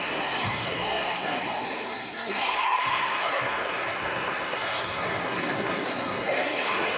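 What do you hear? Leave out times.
Basketball being dribbled and bounced on an indoor court during play, with players' footsteps and indistinct voices calling out in the hall.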